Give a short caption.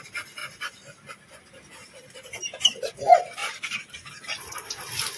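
Labrador retriever panting rapidly in quick, even breaths.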